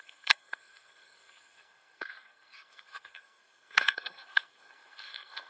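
Scattered crackles and knocks of someone moving over dry twigs and dead leaves, with a sharp knock just under half a second in and the loudest about three and a half seconds in, over a faint steady high hiss.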